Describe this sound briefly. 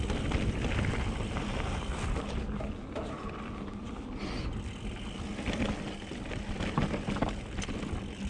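Mountain bike ridden downhill on a rough dirt trail, heard from a chest-mounted camera: steady wind rush over the microphone and tyre and bike noise, broken by frequent sharp knocks and rattles over bumps and rocks.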